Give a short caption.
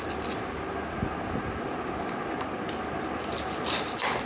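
Plastic toy fruits and vegetables being cut apart with a plastic toy knife and handled: short scraping rips and plastic clicks in irregular clusters, over a steady background noise.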